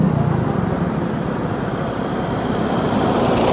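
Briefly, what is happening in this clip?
Motorcycle engine running right beside the microphone.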